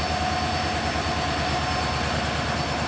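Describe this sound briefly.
A WDP-4 (EMD GT46PAC) diesel-electric locomotive's turbocharged two-stroke engine runs under load with a steady low rumble as it pulls its passenger train past, and the coaches' wheels roll along the track.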